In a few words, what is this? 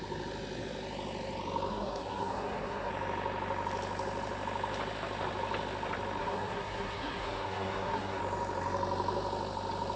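engine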